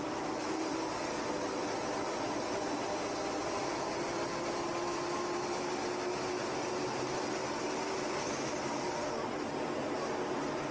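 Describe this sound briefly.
Cabin noise of a Scania K320UA articulated city bus under way: a steady mix of engine, driveline and road noise, with a whine that slowly rises in pitch as the bus gathers speed.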